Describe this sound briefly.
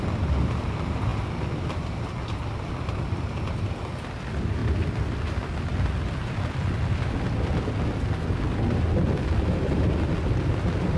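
Thunderstorm.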